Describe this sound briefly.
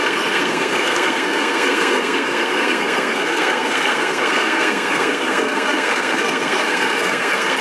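Steady running noise inside a moving bus: engine and road drone with rattling from the window frames and fittings, and several steady high tones over it.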